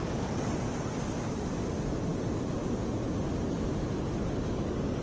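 Steady rush of surf breaking and washing through shallow water, with wind rumbling on the microphone.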